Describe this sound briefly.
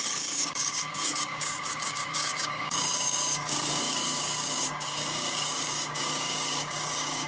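A turning tool shaving the surface of a large wooden cylinder spinning on a homemade lathe, a steady scraping hiss with many brief breaks as the tool lifts off the wood. The lathe's electric motor hums steadily underneath.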